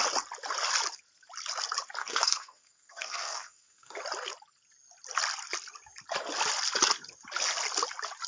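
Footsteps wading through a shallow, rocky stream: a string of splashes, about one a second.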